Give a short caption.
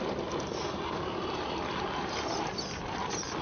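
RC rock crawler working its way over rock, its tyres and chassis scraping and crunching on stone.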